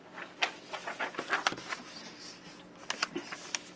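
A sheet of paper being handled and set down on a craft mat: an irregular run of short rustles and light clicks.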